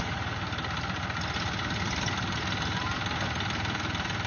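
Farm tractor's diesel engine running steadily under load as it hauls a trolley full of sugarcane through a soft, rain-soaked field.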